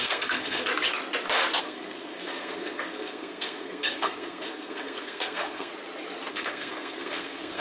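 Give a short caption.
A board game box being opened and unpacked: irregular clatters, knocks and clicks of cardboard and plastic pieces, with bursts of rustling packaging.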